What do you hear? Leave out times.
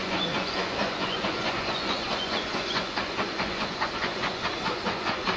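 Steam locomotive running.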